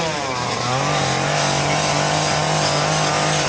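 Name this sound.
chainsaw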